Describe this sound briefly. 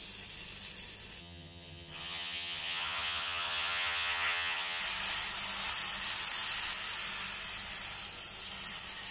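Vegetable batter sizzling as it is poured from a bowl onto a hot tawa griddle.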